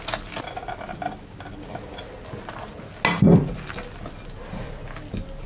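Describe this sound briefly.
Hands mixing flour and water into a shaggy bread dough in a glass bowl.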